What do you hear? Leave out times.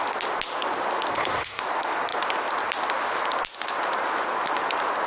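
Newly lit kindling fire of thin dry twigs crackling.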